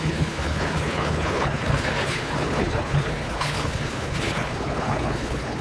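Sky ride gondola moving through its station: steady machinery noise with a low hum, broken by a few short knocks.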